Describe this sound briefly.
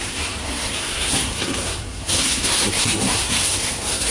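Rustling and rubbing as discarded goods are rummaged through and moved about in a dumpster.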